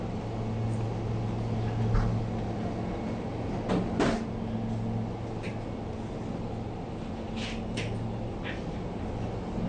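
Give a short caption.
Steady low electrical hum of a convenience store's open refrigerated display cases and cooling machinery, with a few scattered clicks and knocks.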